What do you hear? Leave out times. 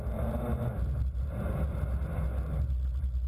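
Onboard sound of a model offshore powerboat's motor running at speed.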